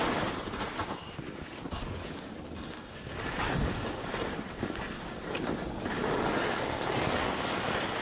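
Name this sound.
skis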